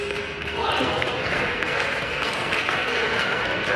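A short table tennis rally: a few light ball strikes on bat and table, then steady applause from about a second in as the point is won.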